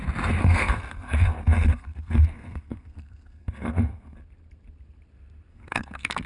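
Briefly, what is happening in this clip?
Shallow shoreline water washing over and around a waterproof action camera.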